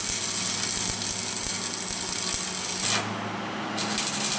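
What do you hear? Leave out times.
Stick (arc) welding on a steel tube frame. A steady low hum with a few clicks as the rod is set in the electrode holder.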